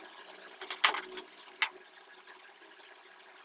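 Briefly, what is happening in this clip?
Handling of monitor accessories: clear plastic bags of cables crinkling, with a few sharp clicks and knocks as cables and a power adapter are moved about on a desk.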